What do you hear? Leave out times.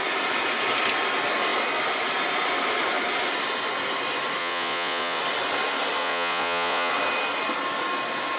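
Loftek cordless handheld car vacuum running steadily with a high motor whine, its brush nozzle scrubbing over a carpeted floor mat.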